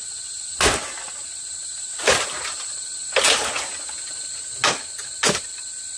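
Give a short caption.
A machete chopping into a green bamboo stalk.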